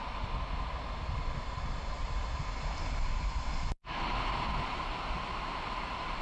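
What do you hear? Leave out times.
Steady rush of a shallow river and its small cascades, overlaid by wind rumbling on the microphone.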